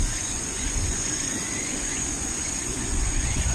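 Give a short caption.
Outdoor ambience.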